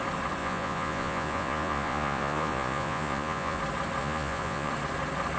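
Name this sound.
car engine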